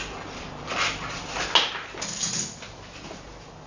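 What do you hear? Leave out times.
Handling noises: a run of sharp scrapes and rustles of tape rolls and plastic being picked up and moved, a few light knocks.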